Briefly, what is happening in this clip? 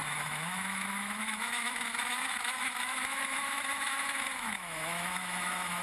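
30cc two-stroke petrol engine with a Quickdraw tuned pipe, on an RC racing catamaran, heard close up from on board running flat out at high revs.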